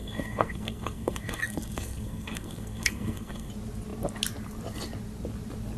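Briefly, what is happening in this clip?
Close-miked eating sounds: wet chewing, lip smacks and crunching bites as rice and curry are eaten by hand, scattered throughout in irregular clicks. A steady low hum runs underneath.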